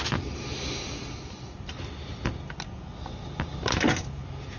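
A few light clicks and knocks of handling, with a cluster of sharper clicks about four seconds in, over a faint low steady hum.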